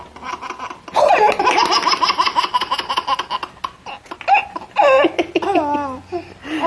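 Baby boy laughing hard in a long run of quick, pulsing giggles, followed by a single sharp knock and then shorter rising-and-falling vocal sounds.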